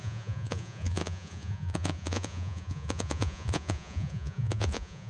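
Fireworks display: aerial shells and comets firing and bursting in a quick, irregular series of sharp bangs and cracks, over a steady low rumble with falling low tones near the end.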